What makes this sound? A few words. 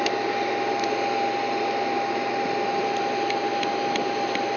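hammer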